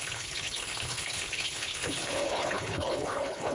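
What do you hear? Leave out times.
Food sizzling in hot oil in a frying pan, with a few knocks of a utensil against the pan.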